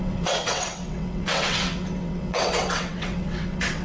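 Thin steel sheet metal being handled and shifted on a concrete floor: four short metallic clanks with a brief ring, about a second apart, the last one smaller.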